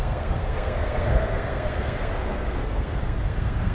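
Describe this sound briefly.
Car rolling slowly across a gravel lot, heard from a hood-mounted camera: a steady low rumble of the car and its tyres, with wind buffeting the microphone.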